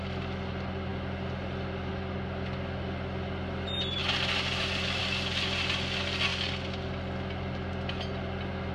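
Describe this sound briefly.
A diesel engine idling steadily.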